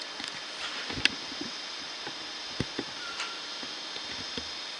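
Steady hiss with scattered sharp clicks and knocks, the loudest about a second in and a pair near the middle.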